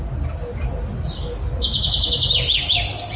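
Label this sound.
songbird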